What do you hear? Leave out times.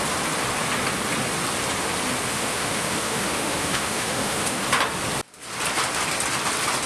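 Heavy rain pouring steadily onto a street.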